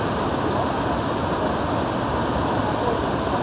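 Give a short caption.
Tall, wide multi-tiered waterfall cascading down rock ledges: a steady, deep, even rush of falling water with no let-up.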